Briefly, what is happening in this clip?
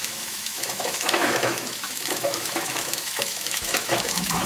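Roughly cut onion pieces sizzling in hot oil in a nonstick frying pan.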